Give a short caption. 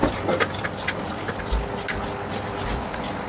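Scissors cutting through denim: a string of faint, irregular snips and clicks.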